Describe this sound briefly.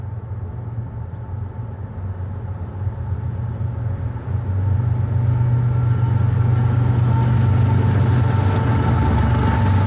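CSX diesel-electric freight locomotives approaching at the head of a manifest train, their low engine rumble growing steadily louder.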